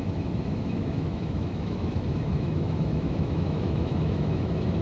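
Diesel locomotive engine running as the locomotive moves past close by, a steady low rumble.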